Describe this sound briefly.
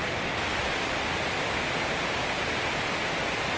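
Strong, heavy rain falling steadily through the forest canopy, a dense even hiss.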